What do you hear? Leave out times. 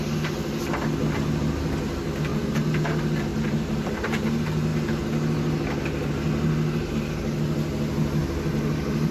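Fishing boat's engine running steadily while under way, over the rush of the wake.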